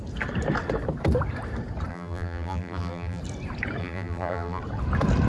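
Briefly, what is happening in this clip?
Canoe paddle strokes dipping and splashing in the water, with drips and light knocks.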